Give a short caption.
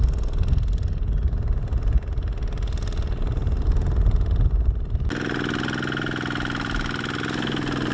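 Kubota RT155 walking tractor's single-cylinder diesel engine running under load, pulling a loaded trailer through mud.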